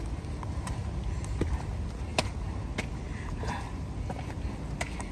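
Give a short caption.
A trail runner's irregular footsteps and small knocks of the handheld phone over a steady low rumble of wind on the microphone.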